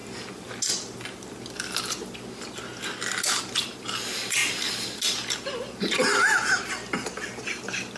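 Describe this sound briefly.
Whole dill pickles being bitten and chewed close to the microphone: irregular crisp crunches and wet chewing.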